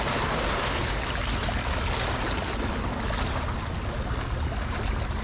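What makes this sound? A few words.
wind and waves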